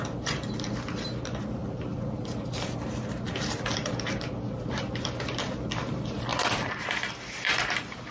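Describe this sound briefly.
Hands handling a metal bag connector and tape on a bag panel.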